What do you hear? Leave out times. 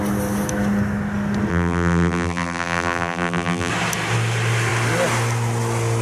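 Volkswagen Golf Mk4 hatchback driving past through a corner on a wet track, its engine running at a steady note.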